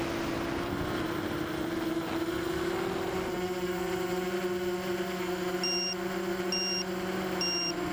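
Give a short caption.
Quadcopter's brushless motors and propellers heard from the onboard camera, a steady whine holding nearly the same pitch.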